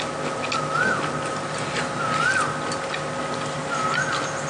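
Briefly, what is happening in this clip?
Close-up chewing and crunching of food, with scattered crisp bites.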